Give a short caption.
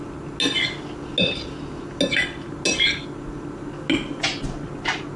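Metal fork clinking against a plate as it picks up pieces of rotini.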